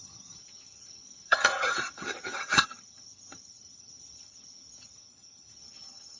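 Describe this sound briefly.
Crickets chirring steadily.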